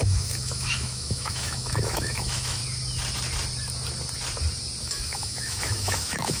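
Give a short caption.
A fox chewing a raw turkey neck: irregular cracks and crunches as the bones break.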